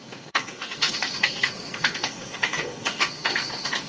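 Computer keyboard being typed on: quick runs of light key clicks with short gaps between them, as a string of minus and plus signs is entered.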